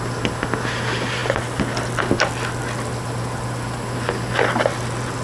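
Heavy thunderstorm rain as a steady hiss, with scattered sharp taps and clicks, several close together about two seconds in and again near the end.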